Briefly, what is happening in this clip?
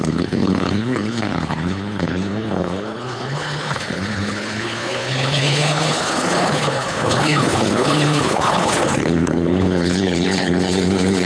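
Rally car engine at full throttle on a dirt stage, climbing in pitch through the gears again and again with a sudden drop at each shift, loud as the car passes close.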